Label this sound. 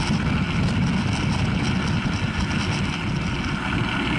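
ATV engine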